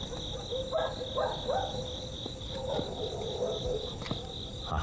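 Crickets chirping steadily in an even, pulsing high trill. A few short soft sounds come about a second in, and one sharp knock near the end.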